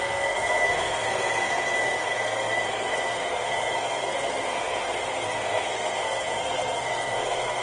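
Electric motor and belt-driven pump running steadily, with a steady high whine, pumping LPG into a gas cylinder.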